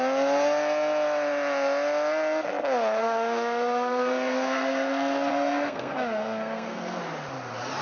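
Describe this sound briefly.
Hillclimb race cars, a Volkswagen Golf Mk4 and a BMW E36, accelerating hard uphill at full throttle. The engine note climbs through the gears and drops at each shift.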